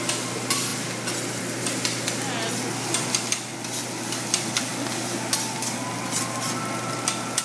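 Rice and egg sizzling on a teppanyaki griddle while metal spatulas scrape and clack against the steel top, with frequent irregular clicks over a steady frying hiss.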